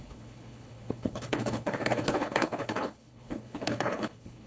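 Rapid patter of small clicks and scrapes in two spells, the second shorter, as glue and walnut keys are worked into the mitred corner slots of a small wooden box.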